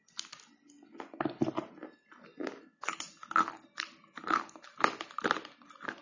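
Slate pencil being bitten and chewed: a run of dry, crisp crunches, sparse at first and coming faster and louder from about two and a half seconds in.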